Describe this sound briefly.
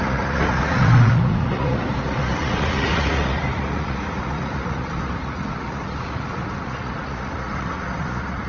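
Kular 995 combine harvesters' diesel engines running as they drive along the road.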